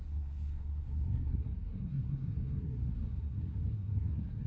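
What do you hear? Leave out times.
Bus on the move.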